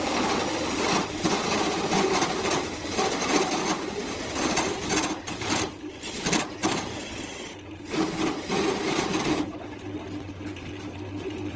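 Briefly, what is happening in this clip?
Electric wood lathe running while a turning tool cuts into the spinning wooden piece, a rough scraping hiss with crackling chatter as shavings come off.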